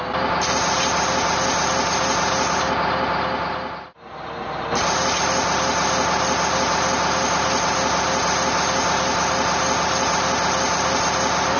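Bus engine running steadily, with a loud high hiss over it. About four seconds in the sound drops away for a moment, then the engine and hiss return.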